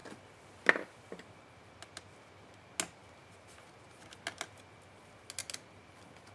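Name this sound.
screwdriver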